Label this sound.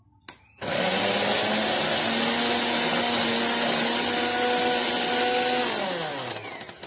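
mixer grinder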